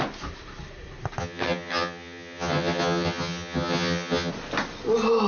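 Bedding rustling with a few small knocks as a person stirs under the covers, then near the end a long, loud yawn whose pitch slides downward as he stretches awake.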